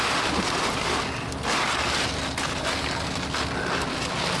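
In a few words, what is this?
rustling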